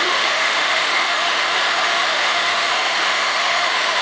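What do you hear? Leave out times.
Hair dryer running steadily, blowing air over wet macaws to dry them.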